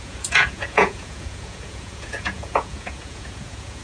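Light clicks and taps from hand-soldering on a circuit board, the soldering iron and wires knocking against the board: two sharp taps about half a second and a second in, then a few fainter ones.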